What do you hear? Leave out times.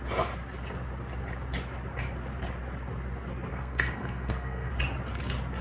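Close-miked chewing of crunchy food (cucumber and fried spring rolls), with many small sharp clicks and crunches scattered throughout.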